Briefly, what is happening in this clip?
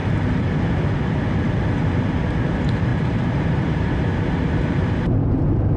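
Steady engine and airflow noise heard inside the cabin of a Boeing 737 MAX airliner.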